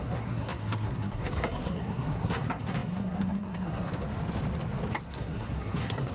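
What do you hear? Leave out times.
Lada Cossack's engine running steadily as it drives over rough ground, with frequent short rattles and knocks from the body and loose parts as it bounces, heard from inside the cabin.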